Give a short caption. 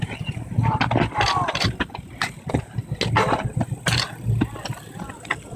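Cyclocross racers running up dirt log steps with their bikes: repeated clicks and knocks of shoes and bike frames.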